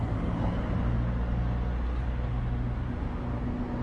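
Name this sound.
road traffic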